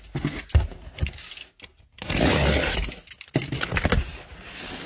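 Cardboard boxes being handled: a few knocks and taps, then about a second of cardboard scraping and rubbing as a smaller box is pulled out of a larger one and its flaps are opened, then more light knocks and rustling.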